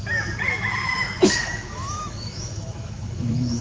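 A rooster crowing once, the crow lasting a little over a second and ending with a sharp click. Small birds chirp again and again in the background.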